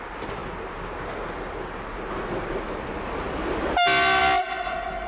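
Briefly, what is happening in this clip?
Light-engine diesel locomotive approaching and passing underneath, its engine growing louder as it nears.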